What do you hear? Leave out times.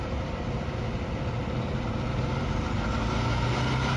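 Heavy diesel engine of a fire department tower ladder truck running as the truck pulls out and drives off.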